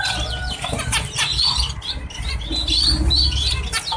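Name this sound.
finch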